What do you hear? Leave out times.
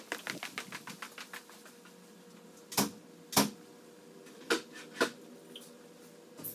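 Footsteps on a hard floor: a few heavy steps.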